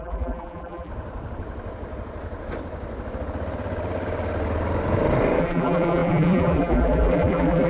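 Motorcycle engine running at low speed in traffic, then growing louder from about four and a half seconds in as the bike speeds up.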